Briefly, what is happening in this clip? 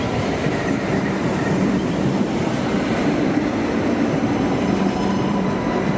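Adelaide 3000-class diesel railcar running past at close range and on along the platform.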